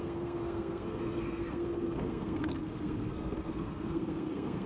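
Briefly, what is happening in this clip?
Cheap 1:18-scale RC off-road monster truck, heard from a camera mounted on it while it drives: its electric drive motor and gears whine at a near-steady pitch over the noise of its tyres rolling on rough concrete.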